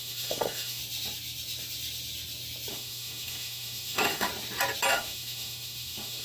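A spoon scraping and scooping puree out of a small plastic baby food cup: a few faint clicks at first, then two or three short, louder scrapes about four to five seconds in.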